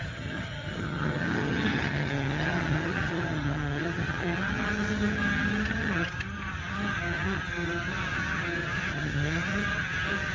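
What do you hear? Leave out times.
Dirt bike engine revving up and down while being ridden, its pitch rising and falling over and over.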